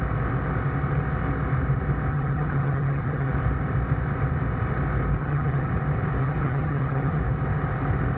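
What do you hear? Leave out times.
ICP Bingo ultralight's engine and propeller droning steadily in cruise flight, heard from inside the cockpit.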